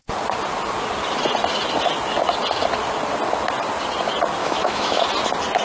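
A dog gnawing a bone: irregular sharp cracks and clicks of teeth on bone over a steady hiss, starting a fraction of half a second in.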